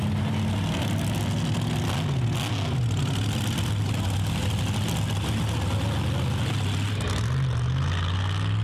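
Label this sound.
truck engine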